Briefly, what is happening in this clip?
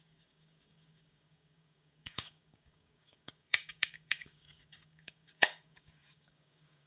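Sharp clicks and crinkly taps in scattered clusters as a blue Lego-brick-shaped container is pulled apart and glitter is tipped out onto a glass dish.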